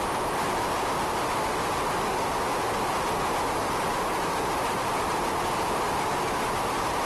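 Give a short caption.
Paducah & Louisville Railway freight train running: a loud, steady roar that does not change.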